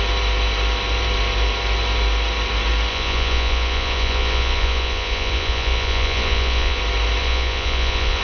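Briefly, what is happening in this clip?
Rans S-14 light aircraft's engine and propeller droning steadily in flight, with a heavy low rumble of wind over the externally mounted camera.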